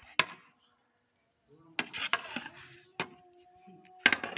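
Metal spoon knocking and scraping against a large aluminium cooking pot while freshly cooked sweet rice is turned over. A few sharp clicks at the start, then two bunches of knocks and scrapes about two seconds and four seconds in, over a steady thin high tone.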